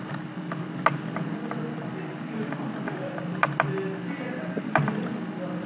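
Sharp clicks from the computer input used to handwrite on screen, over faint room tone: one about a second in, two in quick succession past the middle, and one near the end.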